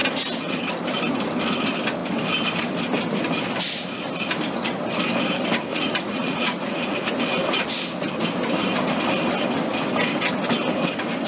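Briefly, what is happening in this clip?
Narrow-gauge steam train heard from inside its carriage: a steady rumble of wheels on the track.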